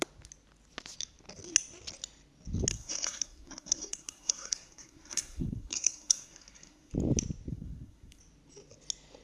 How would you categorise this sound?
Sound effects > Human sounds and actions